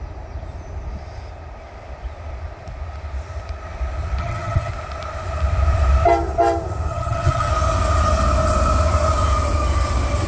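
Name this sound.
freight train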